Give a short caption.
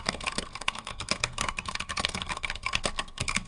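Continuous typing on an Input Club Kira mechanical keyboard with Hakko Clear switches and PBT keycaps: a dense run of keystroke clicks.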